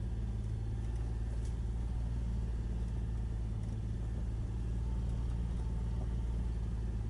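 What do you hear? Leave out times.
Side-by-side utility vehicle's engine running as it drives along a dirt track.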